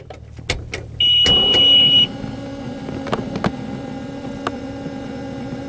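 Inside a RotorWay Talon A600 helicopter's cockpit: a few switch-like clicks, a high steady beep lasting about a second, then a steady electrical hum with occasional clicks.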